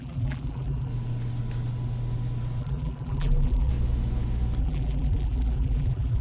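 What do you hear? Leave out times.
Steady low machine hum.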